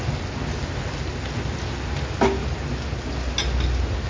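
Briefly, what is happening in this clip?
Prawns frying in butter and garlic in a pan, a steady sizzle.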